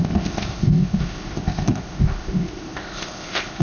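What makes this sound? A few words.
handling noise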